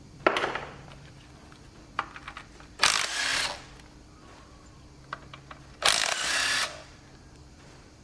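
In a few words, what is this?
impact driver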